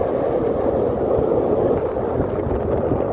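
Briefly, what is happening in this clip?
Wheels of a downhill luge rolling fast over asphalt, a continuous rough rolling noise, with wind buffeting the microphone.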